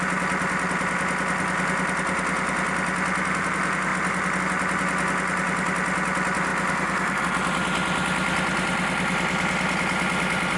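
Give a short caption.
Komatsu PC200-7 excavator's diesel engine running steadily while warming up, its speed held by hand at the fuel-pump throttle linkage because the faulty governor motor, which made the revs hunt up and down, is unhooked.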